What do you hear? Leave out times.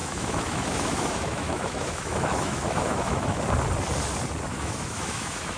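Wind buffeting the microphone aboard a moving river cruise boat, over the boat's low, steady rumble and the rush of its wake.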